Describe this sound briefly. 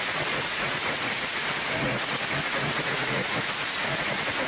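Ground firework fountain spraying sparks, a dense, steady crackling and hissing.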